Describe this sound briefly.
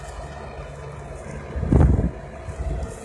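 Erkunt Servet 80.4 tractor's diesel engine running steadily under load while pulling a four-bottom mounted plough through the soil.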